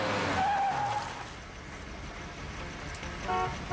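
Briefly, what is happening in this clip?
A car driving up.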